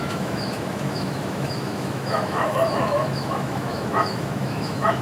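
A dog barking, a cluster of barks about halfway through and single barks near the end, over a high chirp that repeats about twice a second.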